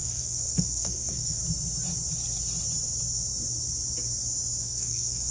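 A hand torch's flame running steadily on a freshly poured silver bar, under a steady high-pitched insect chorus; a faint tap sounds about a second in.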